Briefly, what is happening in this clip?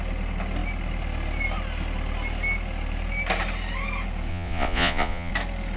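Caterpillar backhoe loader's diesel engine running steadily under load while the rear backhoe arm digs.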